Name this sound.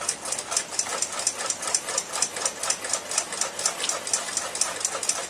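clock escapement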